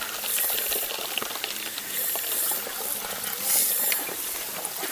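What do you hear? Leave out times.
A cow drinking from a water trough.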